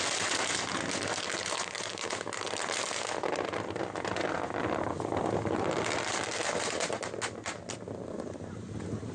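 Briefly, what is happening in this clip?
A large fire of joss paper burns around a wooden wang boat with a rushing hiss, crackling and sharp pops.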